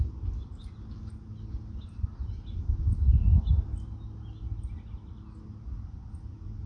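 Wind rumbling on the microphone, strongest in a gust about halfway through, with birds chirping in the background.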